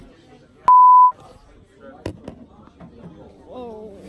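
A loud censor bleep: one steady, pure high beep lasting under half a second, about a second in, that blanks out the audio beneath it. Faint voices and a single sharp click follow.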